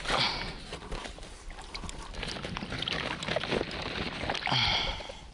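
Wind buffeting the microphone over choppy water, with water lapping and splashing close by. Two brief swishes, about half a second in and again near the end.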